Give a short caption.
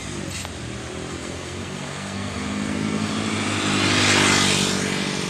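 Road traffic passing close, mainly diesel trucks with cars and motorbikes. Engines hum and pitch down as each vehicle goes by, with three louder passes.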